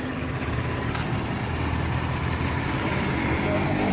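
A motor vehicle engine running steadily, growing louder about four seconds in.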